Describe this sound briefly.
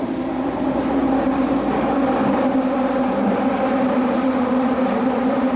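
Running noise heard from inside a Toei Oedo Line subway car.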